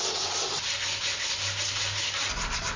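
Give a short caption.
An angle grinder with a sanding disc sands a wooden machete handle with a steady hiss.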